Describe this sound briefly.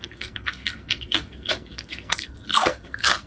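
Close-miked eating sounds: crisp, crunching bites of fresh cucumber and wet chewing, repeated irregularly.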